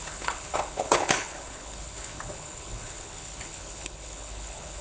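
Minced garlic frying in a little hot oil in a stainless steel stockpot, a faint steady sizzle. A few clinks of a metal ladle against the pot in the first second or so.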